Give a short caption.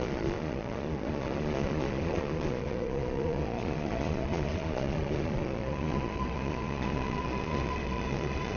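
R143 subway train pulling into an elevated station.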